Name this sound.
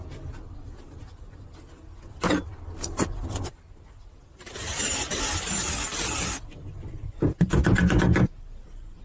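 drill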